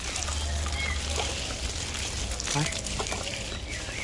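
Water spraying from a garden hose onto dry ground, a steady soft hiss.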